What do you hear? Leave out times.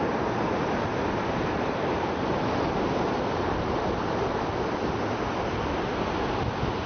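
Rough surf breaking and washing up a sandy beach: a steady rushing, with wind buffeting the microphone.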